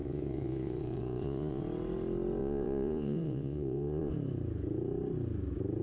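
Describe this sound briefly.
CFMoto NK400 motorcycle's parallel-twin engine through its aftermarket exhaust muffler, ridden in traffic. The exhaust note climbs and falls with the throttle.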